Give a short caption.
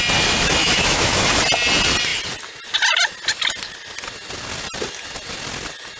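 Sanding pad pressed against a sugar pine bowl spinning on a lathe.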